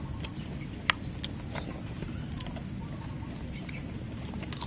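A few sharp clicks of a metal spoon against a wooden tray while scooping food, the sharpest about a second in and a quick cluster near the end, over faint background noise.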